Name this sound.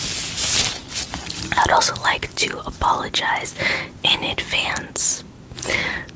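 latex gloves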